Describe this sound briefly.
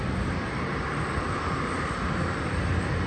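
Aircraft engines heard at a distance.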